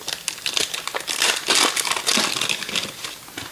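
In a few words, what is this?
card pack wrapper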